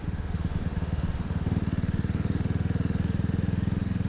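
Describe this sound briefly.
CCM Spitfire's 600cc single-cylinder engine running steadily while the bike rides along, with wind noise on the microphone.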